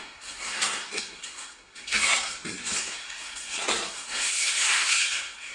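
Irregular scraping, rustling and sharp knocks of hands working on a glass shower enclosure's panels and frame during installation.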